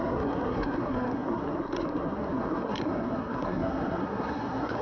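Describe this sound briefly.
Steady city traffic and road noise heard from a camera mounted on a moving bicycle.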